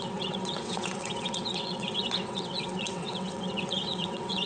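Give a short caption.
A brood of six-day-old chicks peeping constantly in a dense chorus of short high chirps, over a steady low hum.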